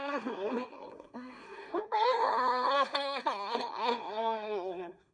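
A young man wailing and crying out in anguish, an exaggerated breakdown. The drawn-out cries waver and slide up and down in pitch, broken by short gaps, and drop out briefly near the end.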